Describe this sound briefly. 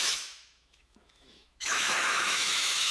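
Compressed-air blow gun blasting onto a wet milling cutter, drying off the rinse water.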